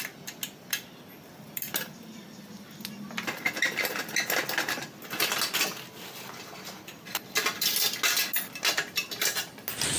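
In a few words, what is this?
hand tool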